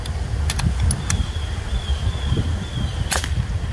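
A single sharp snap from a .22 Brocock Atomic XR PCP air rifle about three seconds in, with a few faint clicks before it, over a low steady rumble.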